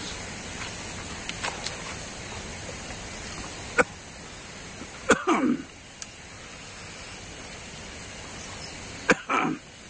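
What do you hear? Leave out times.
Mouth sounds of a man eating rice and meat by hand: chewing and lip-smacking.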